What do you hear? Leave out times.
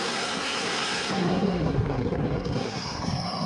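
Turbocharged 430 PS Opel Ascona engine heard from on board, revving up and down in repeated rises and falls of pitch.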